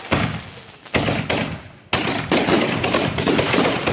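Consumer aerial fireworks bursting overhead: two loud bangs about a second apart, each trailing off. From about two seconds in comes a rapid string of reports and crackling.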